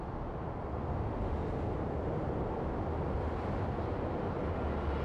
Zhangcao Rd., Changhua City - below the high-speed road
under the high-speed road, Traffic sound
Zoom H2n MS+XY